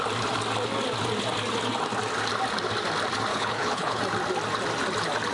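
Water churning and rushing in a flooded concrete shaft as it drains through a freshly unblocked outlet, a steady sound with a low hum underneath.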